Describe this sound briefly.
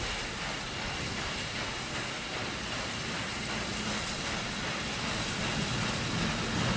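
SY-class 2-8-2 steam locomotive working hard with a train of wagons: steady heavy exhaust together with the noise of the train rolling.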